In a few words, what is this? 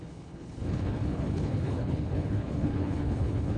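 van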